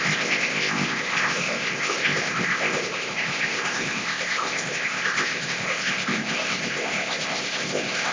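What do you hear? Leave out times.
Bath tap running steadily, water pouring into and splashing in the bathtub.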